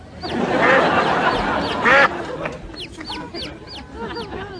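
A domestic duck quacking, then a baby chick peeping in a quick run of short, high, falling peeps.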